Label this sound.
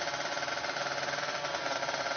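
motorcycle engine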